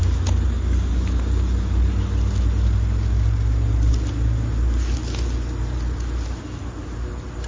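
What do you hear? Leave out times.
Steady low engine rumble.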